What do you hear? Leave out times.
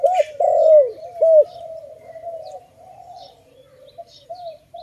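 Spotted dove cooing.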